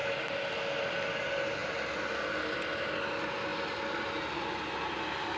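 A steady machine drone: a broad, even rush with a few faint held tones, unchanging throughout.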